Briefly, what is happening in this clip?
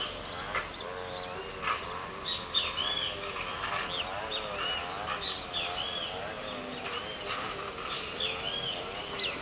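Flock of small seed-eating birds feeding on the ground, giving many short, high chirps that overlap one another in a continuous chatter.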